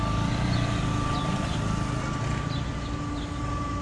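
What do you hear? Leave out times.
A vehicle running, a low rumble with a steady high whine held over it, and short high chirps here and there.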